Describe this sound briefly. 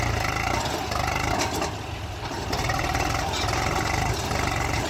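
Swaraj 735 XT tractor's diesel engine labouring under heavy load as it tries to pull free with its wheels bogged in sand.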